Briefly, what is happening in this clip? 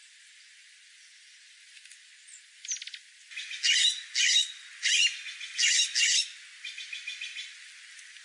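Jays giving short, harsh calls in quick runs of two to six, five runs in all, with a faint hiss between.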